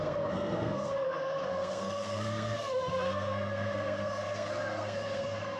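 Volvo race truck tractor unit drifting: its tyres squeal in one long, steady tone that dips slightly in pitch about halfway through, over the engine's low running.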